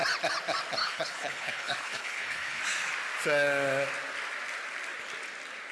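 Hall audience applauding, the clapping fading away over the last few seconds. Over the first two seconds a man laughs in quick pulses close to the microphone.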